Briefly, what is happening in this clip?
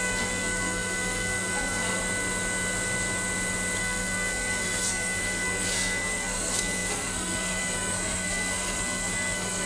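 Errepi Vittoria 1600 automatic machine running: a steady hum with several steady whining tones and a few light clicks.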